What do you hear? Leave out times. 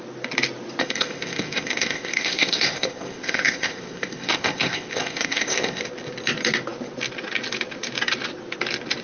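Irregular clicks and taps of hands pressing and working on a laptop's plastic bottom cover, plastic parts knocking and snapping together.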